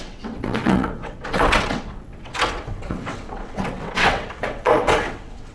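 A door being handled and passed through, with a series of short clunks and knocks, the sharpest about four and a half seconds in.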